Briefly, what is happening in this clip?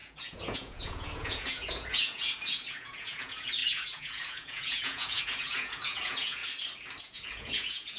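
A flock of budgerigars chattering and warbling, a dense, unbroken stream of fast chirps and squawks.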